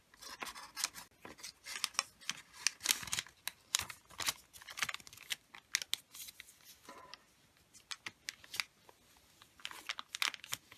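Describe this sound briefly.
A sheet of wrapping paper rustling and crinkling as it is folded by hand, with crisp scrapes as fingers press and run along the creases. The sounds come in irregular spells with short pauses between them.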